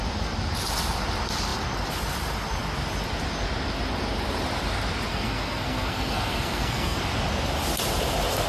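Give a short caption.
Steady low rumble of outdoor background noise, with a few short sharp clicks scattered through it.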